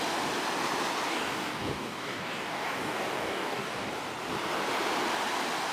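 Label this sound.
ocean surf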